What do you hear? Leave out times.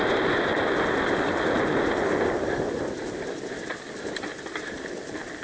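Mountain bike riding fast downhill over loose gravel and dirt: tyre noise and wind rushing over the camera microphone.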